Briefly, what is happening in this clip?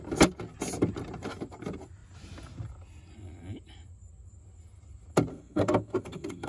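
Repeated sharp plastic clicks and knocks as the Toyota Tundra's cabin air filter access cover is pushed and worked into its slot behind the glovebox. It will not seat because it is being pushed too hard.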